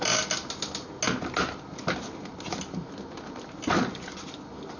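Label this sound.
stroller wheel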